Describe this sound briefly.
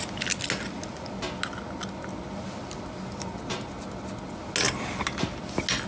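Metal parts of a disassembled Abu Garcia Ambassadeur 1500C baitcasting reel clinking and tapping as they are handled and set down on a wooden table. Scattered clicks.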